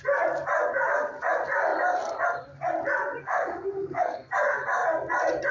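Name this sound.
dog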